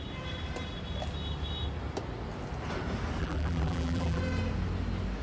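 Road traffic: a motor vehicle's engine rumbling close by, loudest a few seconds in. In the first half come a few sharp knocks of a machete cutting a tender coconut.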